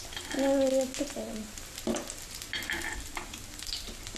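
Paniyarams sizzling in oil in a non-stick paniyaram pan, with clicks and scrapes of a metal spoon against the pan as they are lifted out of the cavities.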